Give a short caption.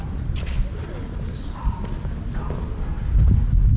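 Footsteps on stone paving.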